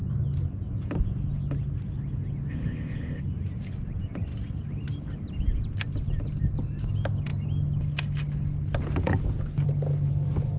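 A steady low motor hum, with scattered sharp clicks and knocks from gear handled on the kayak; the loudest knock comes about two thirds of the way through.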